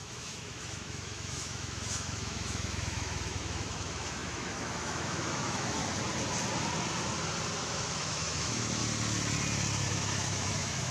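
Steady engine rumble of a motor vehicle, growing louder in the last few seconds.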